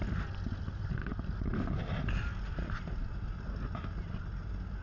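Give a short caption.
Steady low rumble of a motorboat cruising slowly, with wind on the microphone.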